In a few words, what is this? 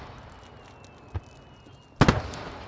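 fireworks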